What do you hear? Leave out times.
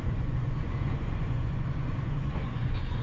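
Kenworth T800 dump truck's diesel engine running steadily, heard from inside the cab as it rolls slowly over a dirt site.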